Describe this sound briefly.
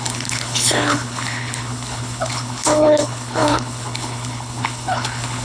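Sticky lotion-softened slime being stretched and squeezed by hand, making scattered small clicks and pops, over a steady low hum.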